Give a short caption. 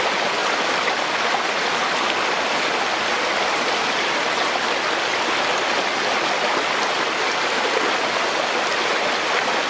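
Shallow rocky stream running over stones in small cascades.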